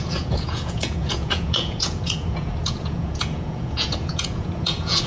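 Close-miked mouth sounds of a person chewing food and smacking their lips: an irregular run of short, wet clicks, several a second.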